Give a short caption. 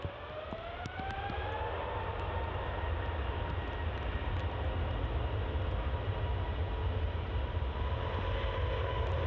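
Airbus A350's Rolls-Royce Trent XWB turbofans spooling up to take-off power.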